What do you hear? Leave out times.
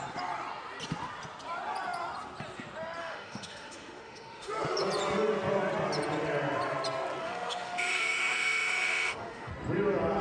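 Live basketball game sound in a large gym: the ball bouncing, short sharp sounds of play, and indistinct voices from players and spectators.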